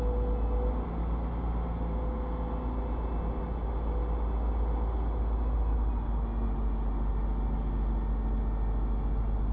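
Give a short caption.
Crane's engine running under load while hoisting, a steady low rumble with tones that drift slightly up and down in pitch.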